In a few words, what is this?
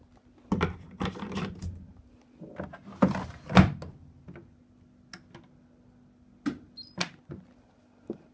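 washing machine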